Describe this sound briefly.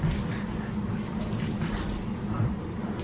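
Australian cattle dogs, a puppy among them, play-wrestling: scuffling with soft scattered thumps, a few short clicks and small dog noises.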